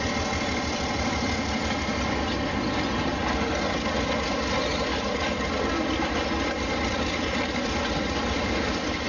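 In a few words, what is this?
model locomotive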